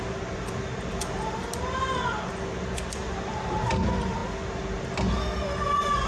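Preterm newborn crying weakly: a string of short, thin, mewing cries that rise and fall in pitch, about one a second, with two handling knocks about three and a half and five seconds in.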